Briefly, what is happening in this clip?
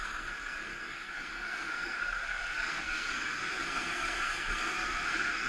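Steady hiss of sliding down a groomed ski slope, snow rushing under the edges with air rushing past, growing louder as speed picks up.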